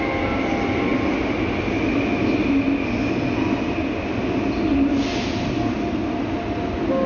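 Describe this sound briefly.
Subway car interior running noise from a PMSM-driven Seoul Line 5 train: wheels on rail under a steady motor hum, with the traction inverter's whine rising in pitch as the train picks up speed.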